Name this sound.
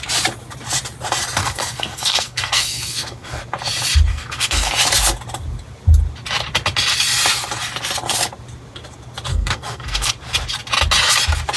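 magazine pages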